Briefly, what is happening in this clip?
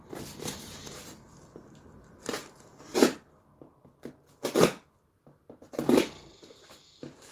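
A heavy cardboard mailing package being cut and torn open by hand with a knife: scraping and rustling of cardboard and packing tape, broken by about five sharp rips.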